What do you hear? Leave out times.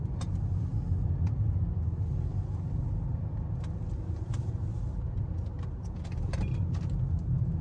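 Cabin noise of a Mercedes-Benz C-Class driving at speed: steady low engine and tyre rumble, with scattered clicks and knocks.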